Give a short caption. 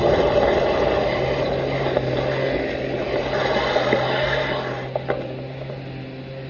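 Electric bike under way on pavement: wind and tyre noise.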